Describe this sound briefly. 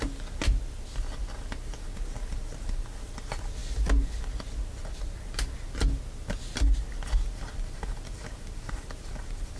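Trading cards handled and flipped through one by one.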